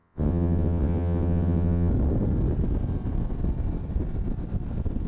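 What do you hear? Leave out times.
Motorcycle riding at speed: a loud, even rush of wind on the rider's camera microphone.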